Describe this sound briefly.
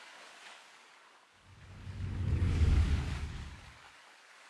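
Ocean surf.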